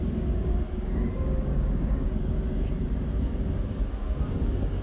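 Engine of a vehicle running steadily as it drives along, with a heavy low rumble of wind and road noise on the microphone.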